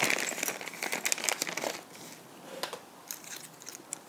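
A small clear plastic bag crinkling as it is handled, with light clicks from the small screws and nuts inside it. The sound is busiest in the first two seconds and thins to a few scattered ticks after that.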